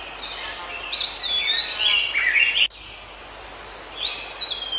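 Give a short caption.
Birdsong added as a looped soundtrack.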